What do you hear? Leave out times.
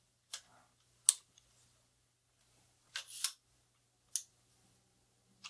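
Aluminium tripod legs being extended section by section.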